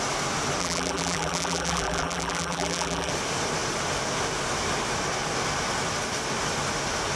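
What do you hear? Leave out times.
Torrential rain falling steadily, a dense, even rush of noise that does not let up.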